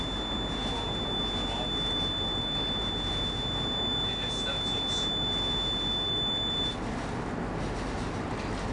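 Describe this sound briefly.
Steady loud rumble of a tugboat's diesel engines heard on board while under way.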